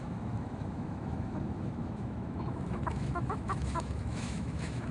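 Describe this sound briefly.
Domestic chickens clucking.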